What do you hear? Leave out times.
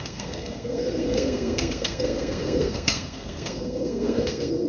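Domestic pigeons cooing, several low rolling coos overlapping one another, with a few faint clicks.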